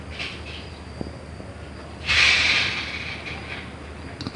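Clear glitter slime kneaded by hand in a glass bowl: faint sticky handling sounds and a few soft clicks, with one airy hiss of about a second a little past the middle.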